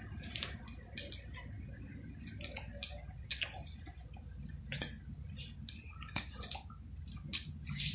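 Hands brushing, rubbing and tapping against each other while gesturing: irregular short clicks and soft rubbing noises, a few every second, over a low steady hum.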